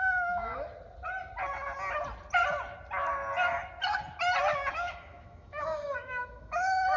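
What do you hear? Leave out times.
A pack of beagles baying, several dogs giving long drawn-out bawls that overlap one another.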